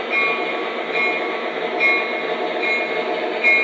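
O-scale model of the Krauss-Maffei ML-4000 diesel hydraulic running on three-rail track, its onboard sound system playing a steady diesel engine sound. A short high note repeats about once a second.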